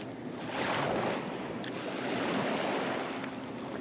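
Small bay waves washing against the shoreline, swelling twice and falling back over a steady wash of water.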